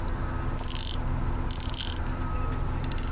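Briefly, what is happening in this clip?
Spinning reel being cranked in about four short bursts, its gears clicking as line is wound in, over a steady low rumble.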